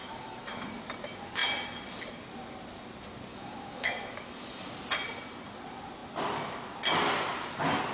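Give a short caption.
Metal gym weights clinking and knocking.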